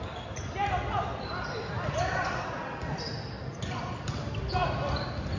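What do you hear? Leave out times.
Players' and spectators' voices calling and shouting in a gymnasium during a volleyball rally, with the sharp smacks of hands hitting the ball.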